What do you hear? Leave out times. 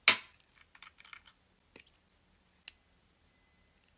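Skincare bottles and a cotton pad handled at a vanity.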